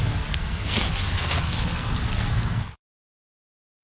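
Rustling and crackling of soil and dry leaves as a dug hole is pushed closed by hand, over a steady low rumble. The sound cuts off abruptly about three seconds in, leaving silence.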